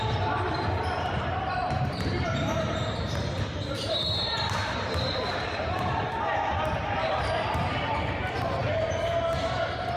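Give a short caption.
A basketball bouncing on an indoor court during a game, with steady crowd chatter echoing in a large gymnasium.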